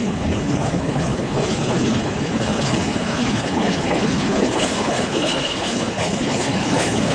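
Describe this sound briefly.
Container freight train's flat wagons rolling past close by, wheels clicking over the rail joints. The sound fades away as the last wagons pass and the train draws off.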